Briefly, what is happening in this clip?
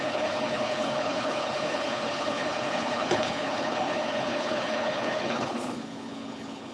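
Metal lathe running with a steady whine, spinning a small shaft that is being turned down to size.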